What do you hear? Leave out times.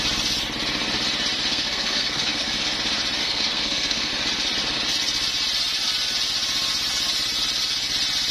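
Single-cylinder stationary diesel engine running steadily, belt-driving a large circular saw blade that rips a plank off a coconut-wood log, with a constant high whine from the blade over the engine's hum.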